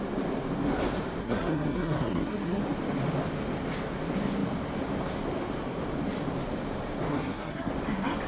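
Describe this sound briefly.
Central line 1992 Tube Stock train pulling away and gathering speed.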